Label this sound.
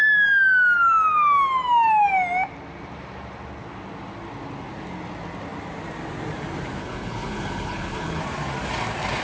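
fire engine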